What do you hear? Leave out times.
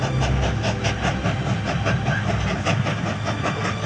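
Steam train running: a quick, even rhythmic beat with a steady hiss of steam.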